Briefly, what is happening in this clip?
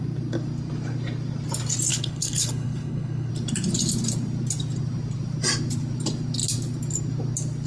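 Keys jingling and clinking in a man's hands in several short spells, over a steady low hum of room tone.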